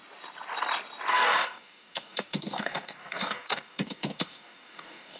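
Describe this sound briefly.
Computer keyboard typing.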